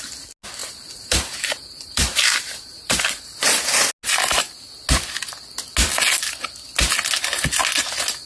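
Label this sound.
cracking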